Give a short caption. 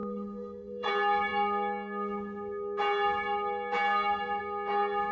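A single 1948 Petit & Fritsen bronze church bell, hung on a straight headstock, swinging up and ringing on its own.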